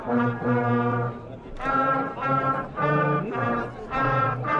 Bergisch Gladbach, Frankenforst, KGS Taubenstraße, Schulfest 2010, Blechbläserbande, Ode an die Freude
Bergisch Gladbach, Germany, 10 July 2010, 12:30